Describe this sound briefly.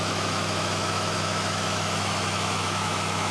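Rebuilt Ford 289 small-block V8, fitted with an aftermarket cam and a new Holley carburettor, idling steadily, smooth and quiet, heard up close in the open engine bay.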